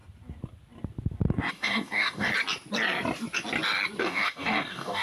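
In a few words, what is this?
pigs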